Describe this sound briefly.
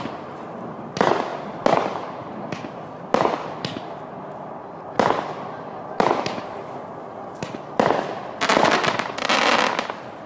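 A 192-shot, 20 mm fireworks cake firing in sequence.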